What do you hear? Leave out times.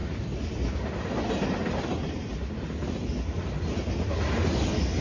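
Freight train cars (covered hoppers and tank cars) rolling past at close range: a continuous rumble of steel wheels on the rails.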